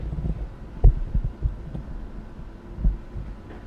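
Low thuds and knocks of things being moved and handled at a desk, over a low hum. The loudest is a sharp knock about a second in, and a softer thud comes near the end.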